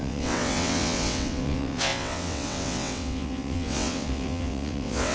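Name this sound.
machinery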